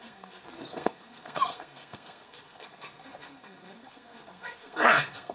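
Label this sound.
dogs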